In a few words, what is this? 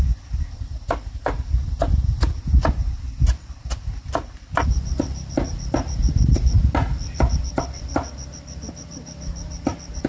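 insects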